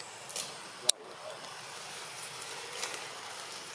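Outdoor forest ambience: a steady high hiss with a few sharp clicks, the loudest about a second in.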